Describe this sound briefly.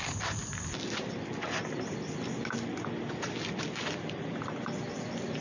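Light rustling and small clicks of hands handling pieces of char cloth and reaching into a metal tin.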